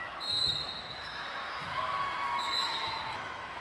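Volleyball play on an indoor court: sneakers squeaking sharply twice on the gym floor, with dull thuds of ball and feet over a steady hall hubbub.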